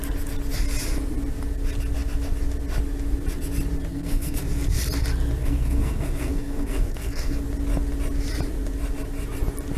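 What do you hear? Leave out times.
Prismacolor Premier white coloured pencil scratching on paper in short, irregular back-and-forth strokes as highlight lines are drawn, over a faint steady hum.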